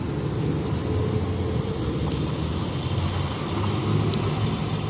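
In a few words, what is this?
road traffic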